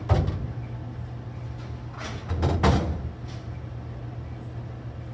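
Bowling alley sounds over a steady low hum: a sharp knock, then about two seconds later a longer clattering knock with a low rumble.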